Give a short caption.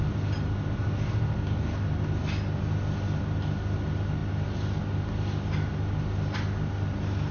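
Steady low mechanical hum, like a fan or other running appliance in a small room, with a few faint clicks and taps scattered through it.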